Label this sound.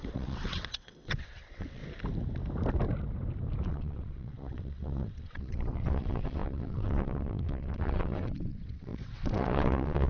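wind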